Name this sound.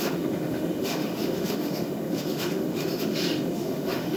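pencil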